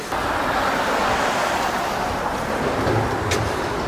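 Road traffic on a city street: a steady rush of vehicle noise that comes up suddenly just after the start, with a deeper rumble about three seconds in.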